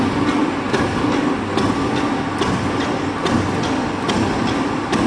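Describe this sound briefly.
XQ1000 CNC rubber strip cutting machine running.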